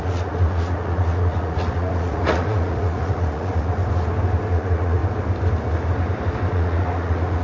gorod Vorkuta, République des Komis, Russie - weather report
Strong wind and snow in Vorkuta.